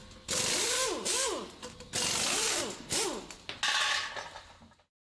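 Mechanical whirring, like a small power tool, in three bursts about a second and a half apart, its pitch swooping up and down within each burst.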